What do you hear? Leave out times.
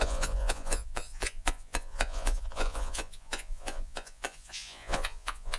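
Close-miked ASMR mouth sounds.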